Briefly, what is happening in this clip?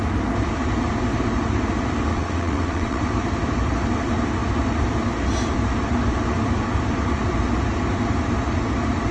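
Ford Maverick's cabin heater blower running on full, air rushing steadily out of the main front dash vents.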